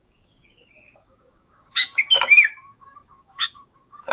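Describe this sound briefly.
Sooty-headed bulbul (kutilang) calling.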